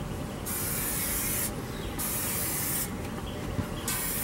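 Oil being sprayed onto the bare steel inside a BBQ smoker's cooking chamber to season it: three hissing bursts of about a second each, with short pauses between.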